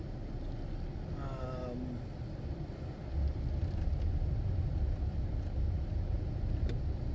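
Steady low rumble of a vehicle driving on a highway, heard from inside the cab: engine and tyre road noise, growing louder about three seconds in. A brief voice sound about one and a half seconds in.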